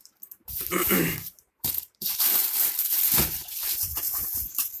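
Plastic bag wrapping a small home-theatre satellite speaker crinkling and rustling as the speaker is handled and lifted out of a polystyrene packing tray. A short burst of rustling comes about a second in, then continuous crackly rustling from about two seconds in.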